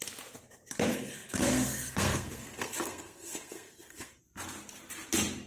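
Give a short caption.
A book parcel being handled and opened.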